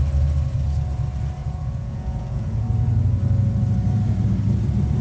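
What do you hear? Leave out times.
Chevy S10's swapped-in 350 V8 idling with a steady low rumble through its freshly fitted exhaust, quiet.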